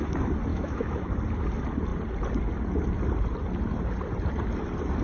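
Wind buffeting the microphone in a steady low rumble, over choppy lake water lapping and splashing.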